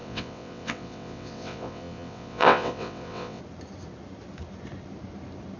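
Light kitchen handling sounds: a few small clicks and taps, then one sharp knock about two and a half seconds in, a hard object set down or struck on the wooden cutting board.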